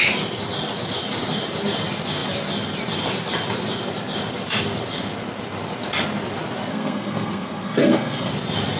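Close-miked eating sounds of rice and chicken curry being eaten by hand: four sharp, wet mouth smacks while chewing, the last one the loudest.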